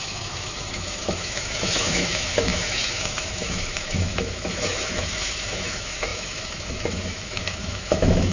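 Chopped tomatoes sizzling in hot oil in an earthenware pot while a wooden spoon stirs them, with scattered knocks and scrapes of the spoon against the pot. The tomatoes are being softened in the fried onion and spice base.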